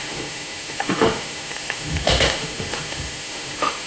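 Onion and garlic sizzling in oil in pans on a gas stove, a faint steady hiss. Over it, a few sharp knocks and clatters of a jar and cup being handled as raw rice is fetched, the loudest a brief dry rattle about two and a half seconds in.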